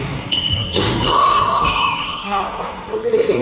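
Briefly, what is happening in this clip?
Badminton rally in a large hall.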